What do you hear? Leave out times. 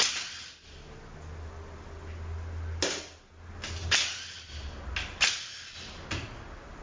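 Metal tools clanking and knocking on a THM-125C transaxle case as its oil pan is unbolted: a string of sharp knocks and clatters.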